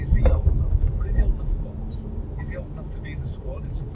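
Steady low rumble of a car driving slowly along a road, the engine and tyre noise heard from inside the cabin.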